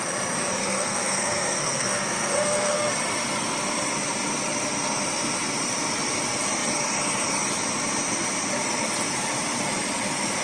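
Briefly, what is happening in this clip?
Laser cutter running while it cuts out lettering: a steady mechanical whir and hiss with two steady high whines.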